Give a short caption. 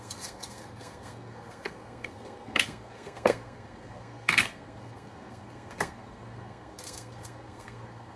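Foil-covered aluminium trays and plastic steamer tiers being handled and set into place: light rustling of foil.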